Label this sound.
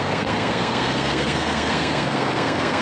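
ambient noise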